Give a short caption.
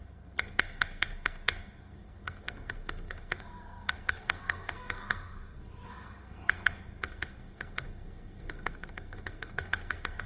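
Spacebar of a Dareu EK87 mechanical keyboard, its stabilizers modded, pressed over and over in quick runs of clacks with short pauses between the runs.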